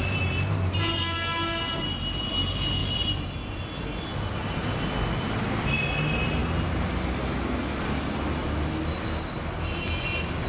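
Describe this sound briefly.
Heavy city street traffic: bus engines running as buses pass close by, over a steady traffic rumble, with vehicle horns honking again and again.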